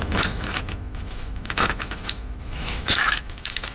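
Metal engine parts clicking and clinking as they are handled during teardown of a Mercedes 2.0-litre turbo four-cylinder, with a longer scraping rattle about three seconds in.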